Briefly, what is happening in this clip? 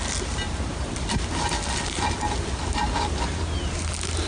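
Concrete breeze block being shifted and bedded by hand on dry soil and leaf litter: scattered gritty scrapes and knocks.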